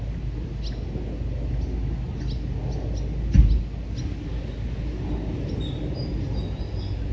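Small birds chirping in short, high calls scattered through, over a steady low rumble, with one sudden thump about three seconds in.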